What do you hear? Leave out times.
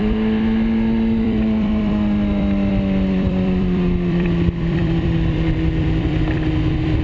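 BMW S 1000 RR's inline-four engine running under way, heard from on the bike.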